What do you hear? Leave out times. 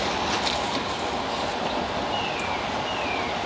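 Steady rush of creek water pouring through a tailwater below a dam.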